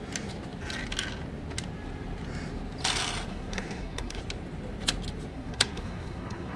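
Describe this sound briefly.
Scattered light clicks and taps of a diecast model SUV being handled: picked out of a plastic tub, turned in the hand and its small door and wheel fingered.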